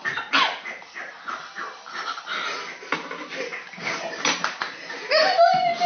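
Girls' voices: low muttering and giggling with scattered small clicks and knocks, then a louder drawn-out call that rises and falls in pitch near the end.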